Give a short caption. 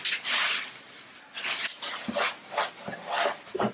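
Wood-shaving bedding rustling and scratching in irregular bursts as it is spread by hand in a plastic hamster cage tub, with a few light knocks against the plastic.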